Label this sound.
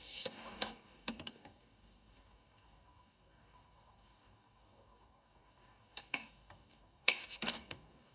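spoon and pot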